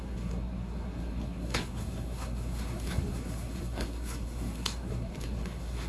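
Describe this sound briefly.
Scissors cutting into thick plastic packaging: a handful of sharp, irregular snips with crinkling of the wrap.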